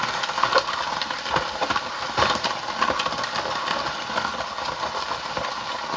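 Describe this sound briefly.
Baskin Robbins 31 Flavors Ice Cream Cake Maker toy being turned by hand, churning the ice cream mix as it freezes: a steady scraping, rattling churn with scattered small clicks.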